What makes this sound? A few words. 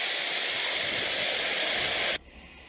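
water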